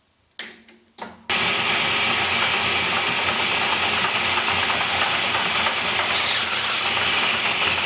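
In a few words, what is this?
power tool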